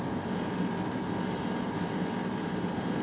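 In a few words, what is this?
plastic packaging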